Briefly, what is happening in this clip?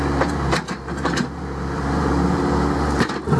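Mini excavator's diesel engine running steadily while its wide bucket scrapes and levels the earth, with a few sharp knocks and the engine note shifting a couple of times as it works.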